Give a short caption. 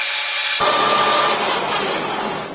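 Metal lathe with a polygon-turning attachment running, its rotating cutter milling a star shape into an aluminium disc in the chuck: a steady high whine with a cutting hiss.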